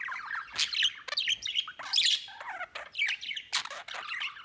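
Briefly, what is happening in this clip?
Budgerigar chattering and warbling: a continuous stream of short chirps, clicks and sharper squawks.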